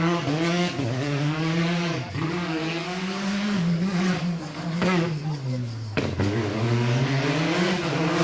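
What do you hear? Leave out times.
Racing car engine revving hard and lifting off over and over.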